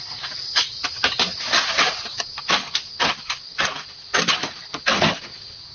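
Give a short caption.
Insects droning steadily at a high pitch, under scattered sharp knocks and clatter.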